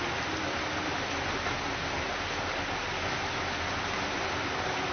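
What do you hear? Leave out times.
Water pouring from a boulder waterfall and a raised spa's spillover into a swimming pool, a steady splashing rush.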